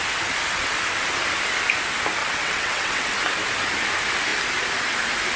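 Waterfall running: a steady, even rush of falling water, with a few faint clicks.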